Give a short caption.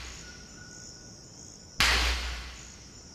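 Rubber tree seed pods bursting open on the branch.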